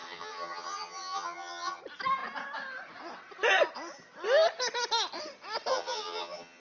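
A baby laughing in a string of short, high-pitched squealing giggles as a dog licks her face.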